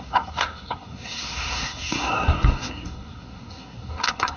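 Socket ratchet clicking in short runs as it tightens a car's oil drain plug, with a rustle of handling and a dull knock between the runs.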